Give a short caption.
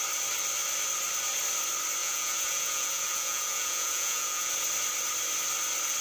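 Band sawmill running steadily: a constant mechanical drone with a high whine from the spinning blade and drive, with no cut into the wood heard.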